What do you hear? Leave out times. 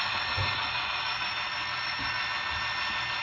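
Model diesel locomotive running slowly along the layout track.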